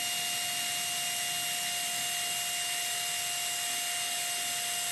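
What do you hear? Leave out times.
Electric drill spinning a wooden stir stick to mix green pigment powder into epoxy resin.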